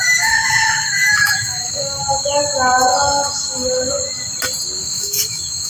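A single sharp click a little past halfway through as a ring is pressed onto a brush-cutter blade, over faint background voices and a steady high-pitched hiss.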